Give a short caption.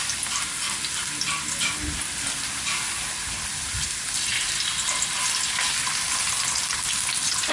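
A metal spatula and mesh strainer scraping and knocking against a steel wok as fried potato slices are stirred and lifted out of the oil.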